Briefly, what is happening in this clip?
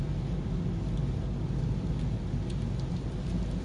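Steady low rumble inside a moving car's cabin: engine and tyres on a wet road at about 55 km/h in rain.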